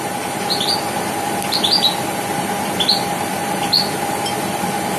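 Short, high bird chirps, some single and some in quick runs of two or three, over a steady faint hum.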